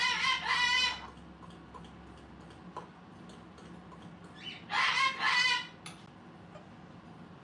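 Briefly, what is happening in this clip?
Parrot calling in three bouts of a few loud, high-pitched syllables each.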